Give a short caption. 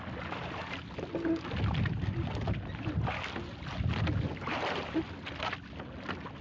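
Wind rumbling on the microphone and water lapping against an outrigger canoe, with irregular knocks and rustles as a fishing net is hauled aboard by hand.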